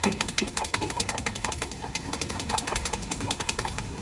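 Thai-style omelette frying in a wok of very hot oil, the oil crackling and popping in rapid, irregular sharp pops, over a low steady rumble.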